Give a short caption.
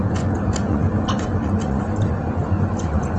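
Small, irregular clicks and crackles of fingers picking at food on a plate, over a steady low hum.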